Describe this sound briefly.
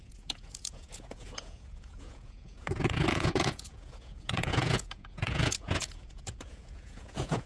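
Hammer striking a chisel to chop bark and wood from the edge of an oak slab.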